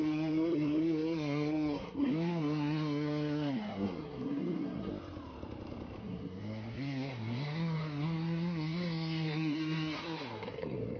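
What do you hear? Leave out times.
Enduro dirt bike engine running hard on the throttle, its pitch rising and falling constantly as it revs up and down.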